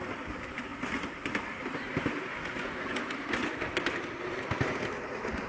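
Ride-on miniature railway train running along its track: a steady rolling rumble of wheels on rails, broken by irregular clicks and clatters.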